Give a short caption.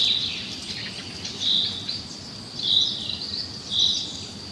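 Nature ambience of birds and insects.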